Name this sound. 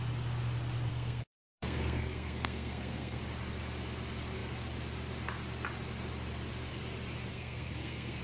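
machine hum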